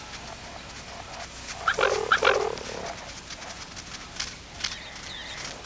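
Loud animal cry lasting about a second, starting about two seconds in, from a struggle between young cheetahs and a Grant's gazelle they are trying to pull down. A few short scuffling knocks and a fainter cry follow.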